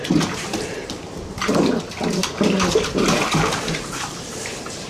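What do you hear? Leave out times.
A puppy pawing and splashing water in a stainless steel bowl.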